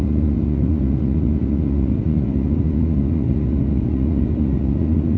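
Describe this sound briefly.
Boeing 737-800's CFM56-7B turbofan engines heard inside the cabin beside the wing: a steady, even drone with a low rumble and a few held hum tones.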